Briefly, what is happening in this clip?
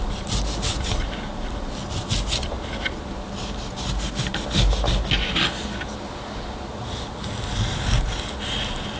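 Kitchen knife cutting a peeled orange into segments on a wooden cutting board: soft scratchy slicing through the flesh and membranes comes in several short strokes, with a few sharp taps of the blade on the board.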